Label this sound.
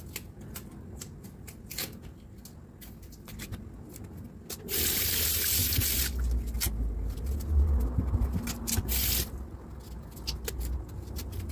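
water tap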